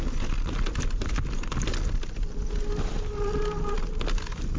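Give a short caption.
Electric mountain bike clattering over a rough dirt trail at speed: a constant rattle of chain and components over a low rumble of tyres and wind. A short, steady whine comes and goes several times.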